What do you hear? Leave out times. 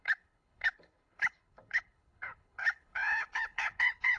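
Junglefowl hen lure call.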